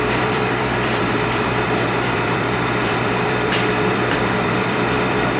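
Brake shoe projection seam welding machine running: a steady hum with a strong low drone and a few faint ticks.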